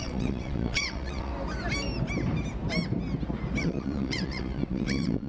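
A flock of birds calling: many short arched calls, two or three a second, over a steady low noise.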